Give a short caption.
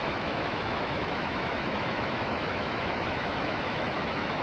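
Wide waterfall of many thin strands falling down a rock wall into a pool: a steady rush of falling water.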